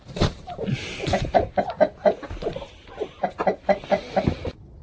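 Brown hens clucking in quick, repeated short notes while being stroked, with two brief rustles of feathers. The sound cuts off suddenly near the end.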